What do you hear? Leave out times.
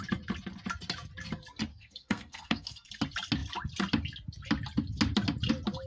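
Metal trowel scraping and scooping wet fermented bitter-orange pulp in a metal basin, with juice sloshing and dripping as the pulp is worked and the basin is tipped.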